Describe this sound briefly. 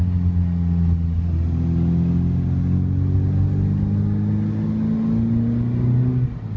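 Rover K-series-engined MG Midget running under way, heard from the open cockpit: the engine note climbs in pitch as the car accelerates, with several brief dips and drops where the driver lifts off or changes gear.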